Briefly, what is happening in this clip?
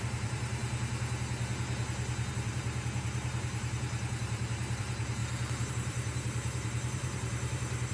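Front-loading washing machine running.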